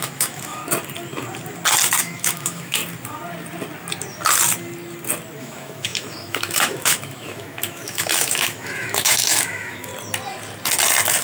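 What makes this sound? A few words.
papad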